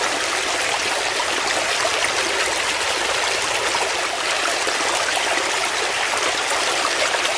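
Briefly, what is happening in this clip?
A small brook running and splashing over rocks in a shallow cascade, a steady rush of water with close-up splashing.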